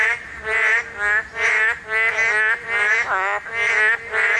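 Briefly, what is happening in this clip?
A chorus of boreal digging frogs (맹꽁이, Kaloula borealis) calling in a rain pool.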